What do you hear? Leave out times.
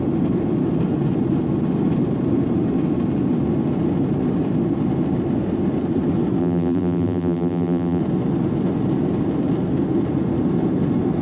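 Boeing 767-300ER jet engines and rushing air, a steady noise heard from inside the cabin over the wing during the climb after takeoff.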